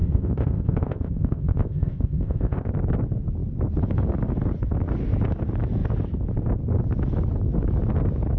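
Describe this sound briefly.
Steady, loud wind rushing over the camera microphone on a fast downhill run on skis or a board, heaviest in the low rumble, with many brief crackles from the snow and gear throughout.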